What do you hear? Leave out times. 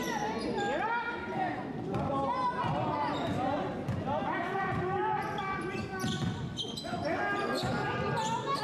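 A basketball bouncing on a hardwood gym floor during live play, with repeated sharp knocks, under voices calling out across the court throughout.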